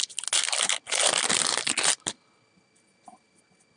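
A Topps football card pack's wrapper being torn open and crinkled in the hands, a dense crackle in two spells that stops a little over two seconds in.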